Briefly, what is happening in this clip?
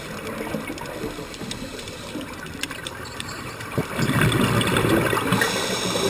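Scuba diver breathing through a regulator, heard underwater through a camera's waterproof housing.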